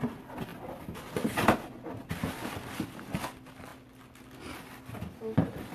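Hands rummaging in a cardboard shipping box: irregular rustling and crinkling of the box and packing material, with a louder rustle nearly two seconds in.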